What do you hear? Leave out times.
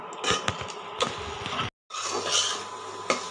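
A metal spoon stirring and scraping grated carrots in a cooking pan, with irregular clinks and scrapes of the spoon against the pan.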